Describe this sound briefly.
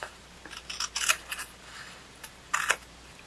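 Scissors snipping paper in irregular short cuts, trimming collage paper along a journal page's edge, with paper rustling and handling between the cuts.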